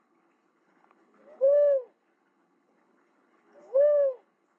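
Cuckoo-dove calling: two loud, single whooping notes about two seconds apart, each rising then falling in pitch, in a call it repeats at an even pace.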